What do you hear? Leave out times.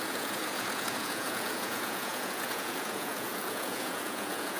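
Old Märklin H0 model steam locomotives and their coaches running on the layout's track: a steady whir of small electric motors and wheels on the rails.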